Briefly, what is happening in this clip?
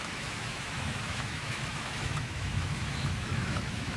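Steady rain in a storm, falling on foliage and surfaces.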